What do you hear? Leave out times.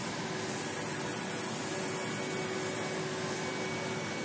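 Airbrush hissing compressed air over a steady motor hum.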